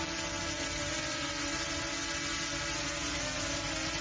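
DJI Mini SE quadcopter hovering on Master Airscrew Stealth propellers: a steady multi-tone propeller hum.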